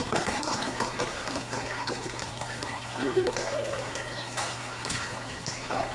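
Aquarium water bubbling and trickling over a steady low hum, with scattered clicks and knocks from the plastic gravel-vac tube and hose being handled and fitted together.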